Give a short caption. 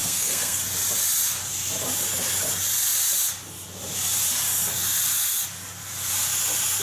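Standing steam locomotive letting off steam: a loud, steady hiss over a low, even hum.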